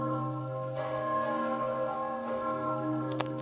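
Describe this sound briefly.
Augustin, a very large swinging church bell and the third largest in the Czech Republic, being rung.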